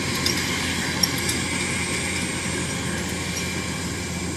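Kubota DC-105 combine harvester's diesel engine running steadily as the machine turns in the rice field.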